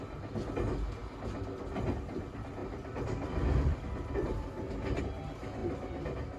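Romancecar electric limited express running along the line, heard from inside the front observation cabin. A steady rumble of wheels on rail, with scattered sharp clicks over the rail joints and a louder low thump a little past the middle.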